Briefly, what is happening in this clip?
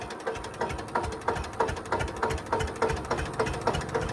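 Tractor engine running.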